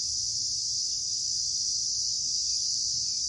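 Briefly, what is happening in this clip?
Steady, high-pitched insect drone.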